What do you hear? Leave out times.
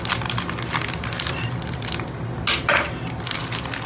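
Clear plastic packaging crinkling and crackling as it is handled, snipped open with scissors and pulled apart, in a scatter of small irregular crackles.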